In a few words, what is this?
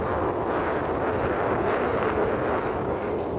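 wind noise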